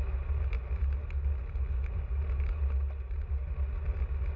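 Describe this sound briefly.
Steady low rumble of wind buffeting the microphone and road noise from riding a bicycle, with a few faint scattered ticks.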